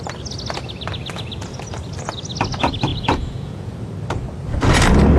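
Footsteps on stone paving, with birds chirping in quick repeated notes for a few seconds. Near the end comes a loud heavy clunk at a wooden temple gate, the loudest sound here.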